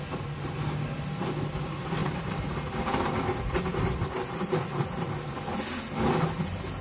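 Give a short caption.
Pressure washer with a rotary surface cleaner running over wet paving slabs: a steady hiss of water jets over the machine's low running hum.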